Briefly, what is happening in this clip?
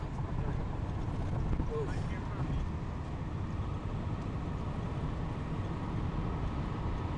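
Steady road and engine noise inside a moving car's cabin: a continuous low rumble of tyres and engine at highway speed.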